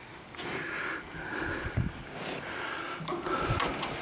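A brown bear moving in straw against the metal bars of its cage: soft rustling, with a few sharp knocks about two seconds in and twice near the end.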